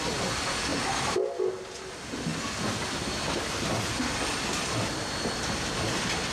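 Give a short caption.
Steel wheels of old passenger coaches clicking over rail joints as the train rolls slowly past, with a brief squeal now and then. A short pitched sound.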